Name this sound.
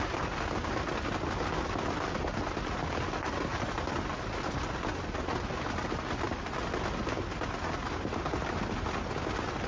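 rain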